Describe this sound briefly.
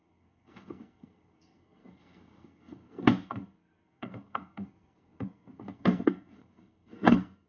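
Food scraps being dropped and pressed into the bucket of a countertop food-waste composter: a long run of irregular thunks and knocks. A faint steady hum lies underneath.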